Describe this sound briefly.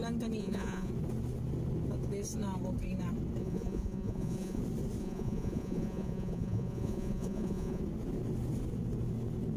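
Steady engine and road noise of a small Mitsubishi Mirage hatchback, heard inside the cabin while it drives along a wet road.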